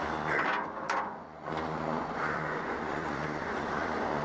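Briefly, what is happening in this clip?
Steady rushing noise of motorway traffic below.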